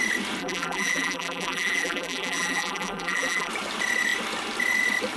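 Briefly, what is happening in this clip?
A model locomotive's bell ringing in a steady rhythm, about ten strokes, over trickling water.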